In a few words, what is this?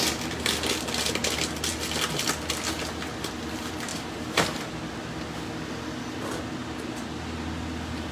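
frying pan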